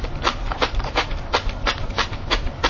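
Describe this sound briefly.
Close-up chewing of crisp sea grapes: a dense run of small crunching clicks as the beads are bitten.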